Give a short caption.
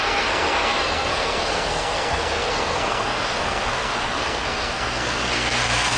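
Gulfstream G650 business jet's twin Rolls-Royce BR725 turbofans on landing approach.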